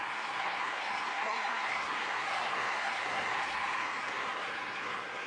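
Arena audience applauding steadily, easing slightly near the end.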